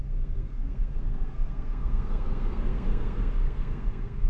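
Road noise inside a moving car: a steady low rumble of engine and tyres, with a hiss that swells up and fades again around the middle.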